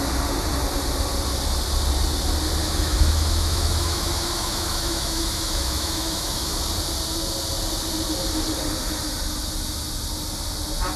八里, Bali Dist., 新北市 - Traffic Sound
Traffic Sound, Cicadas cry, Bird calls
Sony PCM D50
New Taipei City, Taiwan